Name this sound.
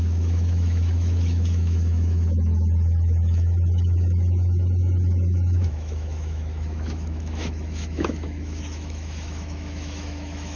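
UTV engine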